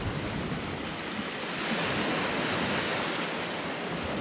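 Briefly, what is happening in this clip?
Sea waves breaking and washing on the shore.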